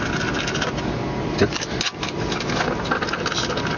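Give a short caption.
Hand ratchet with an extension clicking in quick runs as bolts are driven into an aluminium engine oil pan, with light metal clinks of bolts and tools, over a steady background hiss.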